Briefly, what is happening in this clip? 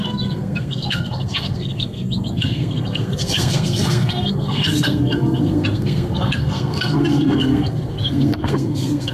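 A flock of young domestic chicks peeping continuously in many quick, high, overlapping cheeps, over a steady low hum.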